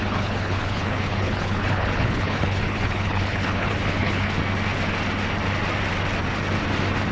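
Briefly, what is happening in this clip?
Steady low hum with an even hiss over it, the background noise of a 1930s film soundtrack, with no distinct sound event.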